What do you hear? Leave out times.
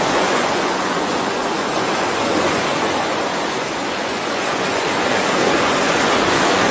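Ocean surf.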